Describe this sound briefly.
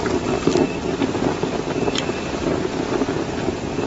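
Small twig fire in a camp stove crackling softly with scattered sharp pops. A night insect chirps faintly at one steady pitch.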